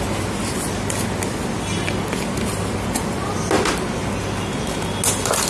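Low steady hum with a few sharp clicks and taps of kitchen items being handled: one a little before three and a half seconds in and a quick cluster near the end.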